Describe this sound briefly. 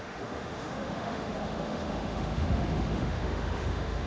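A large engine idling steadily, a low even hum.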